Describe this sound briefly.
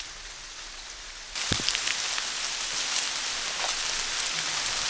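Steady rain falling.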